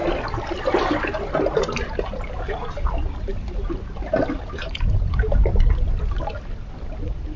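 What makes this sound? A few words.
sea waves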